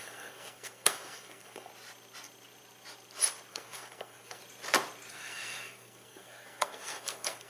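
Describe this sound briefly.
Kitchen shears cutting open a cardboard product box: scattered snips and sharp clicks.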